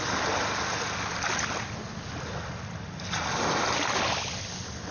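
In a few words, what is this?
sea waves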